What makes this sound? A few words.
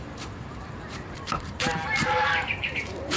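knife chopping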